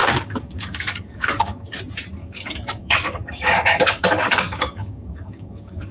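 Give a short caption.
Small kitchen handling sounds: a quick run of light clicks and knocks as containers are moved on the benchtop.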